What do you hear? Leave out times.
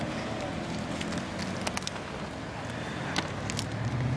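Street traffic: cars passing on the road, their engines swelling and fading.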